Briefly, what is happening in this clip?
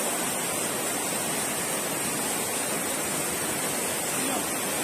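Hill stream in flood after cyclone rains, water rushing over rocks in a steady, unbroken torrent.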